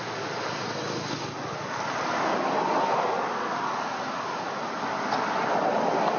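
Ocean surf: a steady rushing wash of waves that swells louder about two seconds in and again near the end.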